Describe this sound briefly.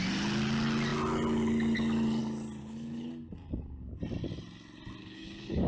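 1990 Chevrolet Camaro RS doing a burnout.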